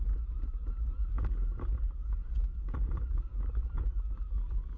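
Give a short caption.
Off-road vehicle driving slowly over a rocky dirt track: a steady low rumble with frequent knocks and rattles as it jolts over rocks.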